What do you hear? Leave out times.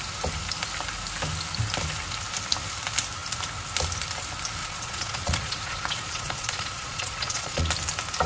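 Garlic cloves sizzling in extra virgin olive oil in a deep frying pan.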